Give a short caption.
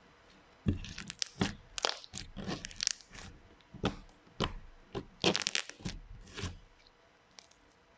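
Hands pressing and folding a soft glossy slime, making quick wet crackles and pops as air pockets in it burst.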